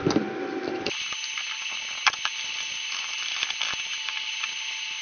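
Cotton swab with isopropyl alcohol scrubbing a circuit board: faint scratchy rubbing with small irregular ticks. About a second in, a steady high hiss with a thin whine sets in abruptly underneath.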